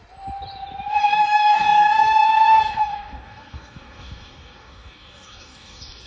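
Steam locomotive whistle giving one long blast of about two and a half seconds, rising slightly in pitch as it opens, then fading away. Faint birdsong follows near the end.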